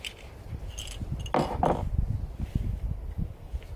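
Metal hand tools being handled: faint clinks, then two sharp metallic clacks close together about a second in.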